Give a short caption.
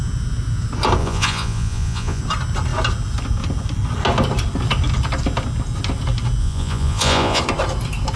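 Scattered clicks, taps and light rattles of wires, terminals and a new run capacitor being handled and fitted into the electrical panel of an air-conditioning condenser, over a steady low rumble.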